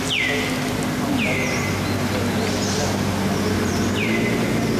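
A bird calling three times in the trees, each call a quick high note sliding downward, over a steady low hum of outdoor ambience.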